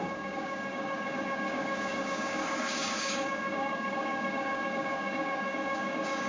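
Pipe severing and beveling machine cutting a groove into a metal pipe: a steady machine whine over the rough scrape of the cut, with a burst of hissing about two seconds in that lasts about a second.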